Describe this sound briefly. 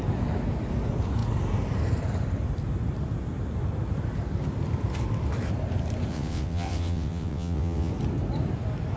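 A motor vehicle engine running close by.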